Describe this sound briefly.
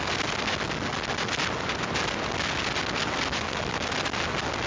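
Steady wind rush on a motorcycle-mounted action camera's microphone while riding at highway speed.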